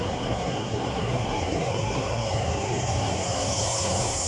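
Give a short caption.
An E5 and E6 series Shinkansen coupled set pulling out of the station and accelerating past at close range: a steady rumble of wheels on rail with the electric traction motors' whine.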